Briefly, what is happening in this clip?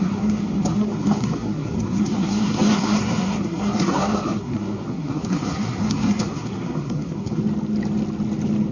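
A steady low engine hum with small waves washing against shoreline rocks.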